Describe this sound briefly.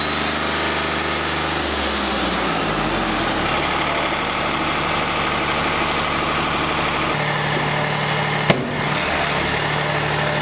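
Wood-Mizer LT40 hydraulic portable band sawmill running, its engine steady as the sawhead works a log into a squared beam.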